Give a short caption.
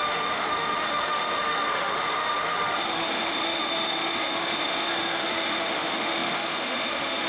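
Diesel freight locomotives passing close by, their engines running with a steady high whine over a broad engine noise.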